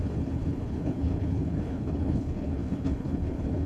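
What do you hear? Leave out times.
Adelaide suburban diesel railcar running at speed, a steady rumble of engine and wheels on rail heard from inside the cab.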